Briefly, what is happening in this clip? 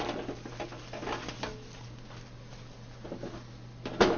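Thin plastic bag crinkling and rustling in irregular bursts as it is pulled off and handled, with a few sharp knocks along the way.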